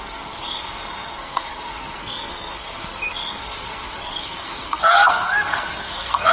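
Wolfdogs yelping in two short high-pitched bursts, the first a little past halfway and the second near the end, over faint short chirps that repeat about once a second.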